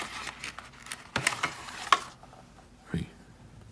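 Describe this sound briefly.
A sealed cardboard trading-card box being torn open by hand.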